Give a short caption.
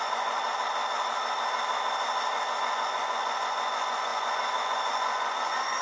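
Simulated diesel locomotive engine sound from a Bachmann Class 57 model's factory DCC sound decoder, played through a pair of 20x20x7mm megabass speakers.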